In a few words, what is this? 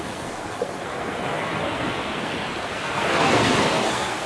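ocean waves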